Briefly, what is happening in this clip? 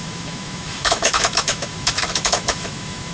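Typing on a computer keyboard.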